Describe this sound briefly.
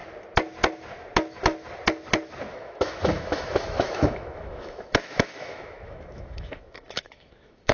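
Glock 34 9mm pistol fired in quick strings of shots, several dozen in all, broken by short pauses between strings.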